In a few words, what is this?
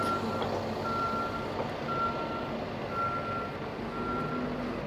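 backhoe loader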